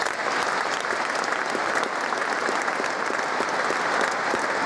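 Large audience applauding, a dense steady clapping that starts sharply at the beginning.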